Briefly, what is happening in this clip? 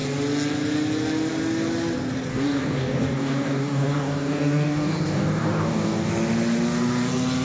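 A stream of vintage sports racing cars with engines over 2.0 litres accelerating hard out of a corner one after another. Each engine's note rises through the revs and drops back at an upshift, the notes of several cars overlapping.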